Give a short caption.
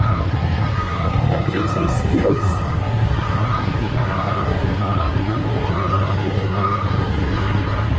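Telehandler's diesel engine running steadily as it lifts a lumber load off a flatbed trailer.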